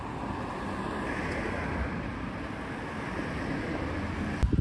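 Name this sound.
vehicle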